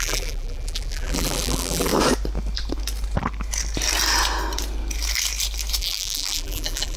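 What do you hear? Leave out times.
Cracked shell of a boiled fertilised egg (huozhuzi) being peeled off by hand close to the microphone: stretches of crackling and crinkling as shell pieces break away.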